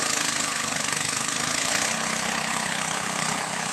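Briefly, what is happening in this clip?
Small engine running steadily, driving a mini fish-feed pellet extruder as it presses out floating pellets.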